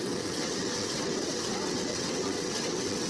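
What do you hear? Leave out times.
Four-line tissue paper making machine running at production speed: a loud, steady mechanical clatter of its folding and cutting mechanism.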